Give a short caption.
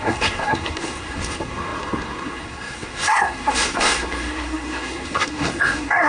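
Akita puppies whining and yelping as they wrestle.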